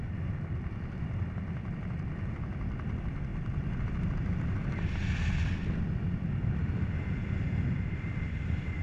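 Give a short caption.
Steady wind rushing over the camera's microphone during a parachute descent under an open canopy.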